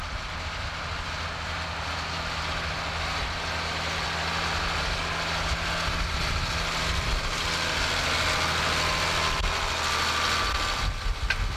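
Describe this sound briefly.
Ford TW-series six-cylinder diesel tractor engine running steadily under load while pulling a disc cultivator through ploughed soil.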